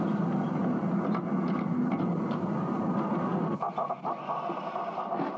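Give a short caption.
Steady noisy working sound of miniature steam locomotives in a railway yard, with scattered clicks and knocks, heard on an old Super 8 film soundtrack.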